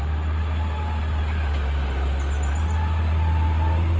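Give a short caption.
Motor grader's diesel engine running steadily as the machine drives up the mound of fill.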